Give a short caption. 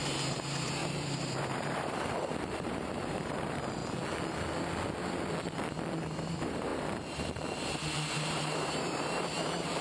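FPV quadcopter's electric motors and propellers buzzing steadily, heard from on board the drone, the pitch rising and falling as the throttle changes.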